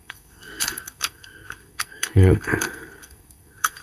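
Scattered light clicks and taps of a Corgi Toys die-cast Volkswagen van being handled and turned over in the fingers.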